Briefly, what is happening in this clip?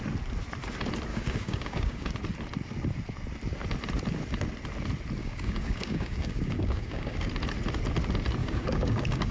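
Mountain bike ridden fast down a rooty forest trail: tyres rumbling over roots and rocks, with the chain and frame clattering in irregular knocks. Wind buffets the microphone.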